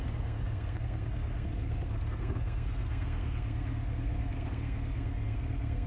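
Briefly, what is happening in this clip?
Motorcycle riding at a steady speed: a loud, steady low rumble with a constant drone above it and no revving.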